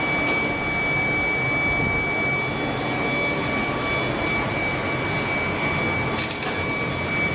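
Steady machine drone with a constant high-pitched whine. Near the end come a few brief scraping sounds as sand is dumped onto a casting flask.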